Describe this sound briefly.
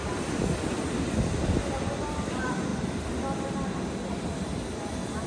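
Locomotive turntable turning with a steam locomotive on it: a steady low mechanical running hum.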